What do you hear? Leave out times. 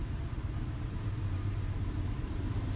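Freight train rolling past: a steady low rumble with rattling from the double-stack container cars.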